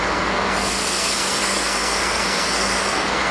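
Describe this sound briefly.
DD16 diesel-hydraulic locomotive running light at walking pace, its diesel engine running steadily with wheel noise on the rails.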